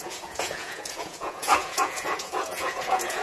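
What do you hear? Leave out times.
A dog panting steadily.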